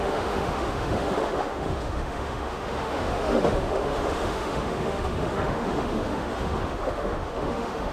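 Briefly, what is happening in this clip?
Wind buffeting the microphone over the steady wash of choppy sea waves.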